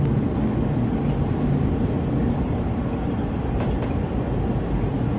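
Domestic cat purring steadily right at the microphone, a continuous low rumble, with one faint click about four seconds in.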